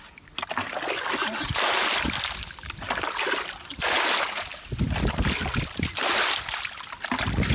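Bucketfuls of muddy water being poured out of a plastic bucket, splashing down in several surges a second or two apart, as water is bailed out of a shallow muddy pool.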